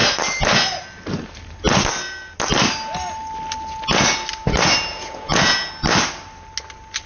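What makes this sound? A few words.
pistol shots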